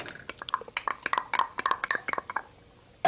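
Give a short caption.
A metal spoon repeatedly clinking and scraping against a metal pot as ghee is spooned into it, in two quick runs of sharp clinks with a faint ring.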